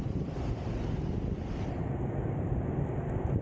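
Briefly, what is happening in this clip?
Steady wind buffeting the microphone while riding along a road, a dense low rumble with no distinct engine note.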